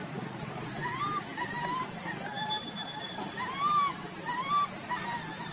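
Baby macaque whimpering: a string of short, high calls, each rising and then falling in pitch, about one every half second to second. The loudest comes about four seconds in.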